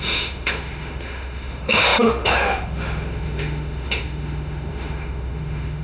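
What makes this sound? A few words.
cough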